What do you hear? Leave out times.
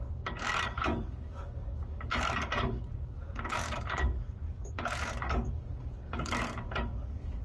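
Ratchet wrench worked back and forth on the forcing screw of a bushing press tool, drawing a rubber pivot bushing into a Meritor suspension arm.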